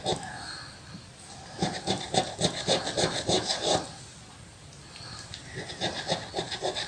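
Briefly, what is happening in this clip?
A coin scratching the silver coating off a Gratta e Vinci '10X' paper scratch card in quick back-and-forth strokes. It comes in five short bouts with brief pauses between them.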